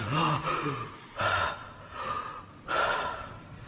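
A voice panting hard: a voiced gasp, then three heavy breaths in and out about two-thirds of a second apart, the sound of a character out of breath.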